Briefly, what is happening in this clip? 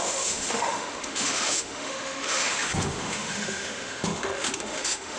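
Tomra T-53 reverse vending machine running with a steady motor hum while a plastic bottle is turned on its rollers to read the barcode. There is scraping and several knocks from the bottle in the chute.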